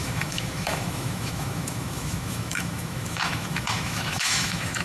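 Small plastic clicks and taps from handling an RC truck's battery hold-down strap and battery: a single click about a second in, then three sharp clicks in the second half, the loudest near the end, over a low steady hum.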